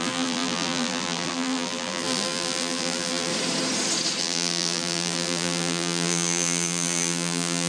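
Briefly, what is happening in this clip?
John Deere 9570 STS combine running close by, with its unloading auger running and shelled corn pouring from the spout into the semi trailer.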